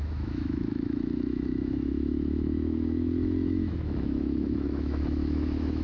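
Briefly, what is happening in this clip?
Motorcycle engine with a carbon-fibre slip-on muffler, heard from the rider's position while riding in traffic.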